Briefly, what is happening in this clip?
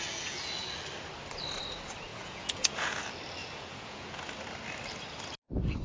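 A few sharp knocks and clicks over a steady outdoor background.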